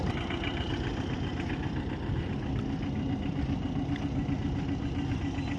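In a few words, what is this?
truck engine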